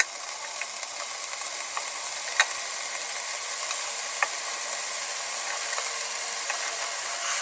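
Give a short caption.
Kielbasa slices and hot dogs sizzling on an electric grill.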